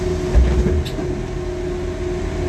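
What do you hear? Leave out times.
Inside a Mercedes-Benz O405N2 city bus under way.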